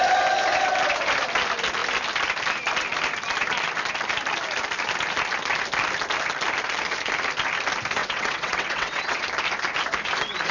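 A room full of men cheering with a shout, then applauding, many hands clapping steadily.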